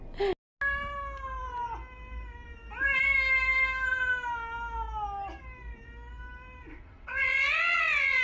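Cat yowling in a standoff with another cat: four long, drawn-out calls, each sliding down in pitch, the last and loudest rising then falling near the end.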